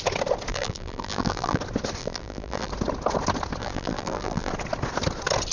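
A cardboard box being cut open with a utility knife and scissors: a string of light, irregular taps, scrapes and cardboard rustles as the packing tape is sliced, with a brief scratchy hiss near the end.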